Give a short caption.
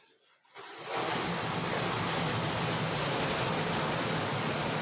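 Sea surf breaking and washing over shore rocks, mixed with wind buffeting the microphone.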